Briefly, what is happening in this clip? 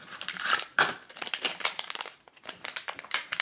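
Small cardboard blind box being opened by hand and the packaging inside crinkled, in many short, irregular crackles.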